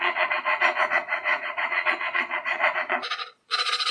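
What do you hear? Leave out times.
A needle file rasping back and forth in quick, even strokes against scroll-sawn pine fretwork, smoothing the cut edges.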